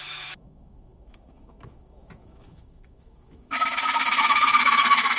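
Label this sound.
power tool and hacksaw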